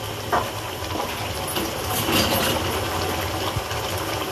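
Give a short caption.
Chicken in tomato masala bubbling and sizzling in a non-stick karahi over a gas flame, with a few light clicks of a plastic spatula against the pan. The tomatoes have just gone in and are being fried down with the chicken.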